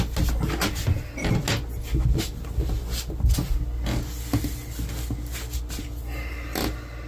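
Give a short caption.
Tools and parts being handled on a table: scattered irregular clicks, taps and light clatter, over a low steady hum.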